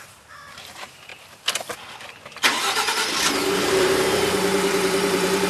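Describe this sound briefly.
Birds chirping faintly.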